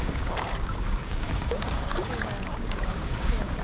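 Water dripping and lapping around a kayak: scattered small drips and clicks over a steady low rumble of wind on the microphone.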